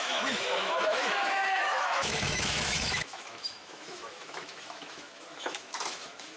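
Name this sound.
voices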